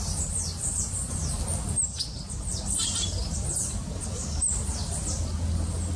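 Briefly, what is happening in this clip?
Dense high-pitched chirping of birds: many short, rapid, overlapping notes, mostly sweeping downward, with a few louder calls standing out now and then.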